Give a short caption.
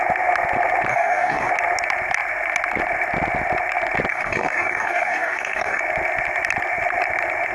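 Muffled, steady hiss of a mountain bike rolling along a wet dirt trail in rain, heard through a handlebar-mounted camera's housing, with many sharp ticks and some heavier knocks from bumps on the trail.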